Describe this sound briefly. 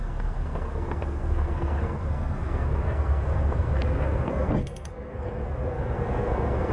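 Pickup truck engine idling, a steady low rumble.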